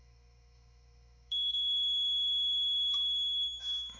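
Magneto synchronizer sounding a steady high-pitched beep that starts about one and a half seconds in: the magneto's contact-breaker points have just opened. A sharp click sounds over the beep about three seconds in.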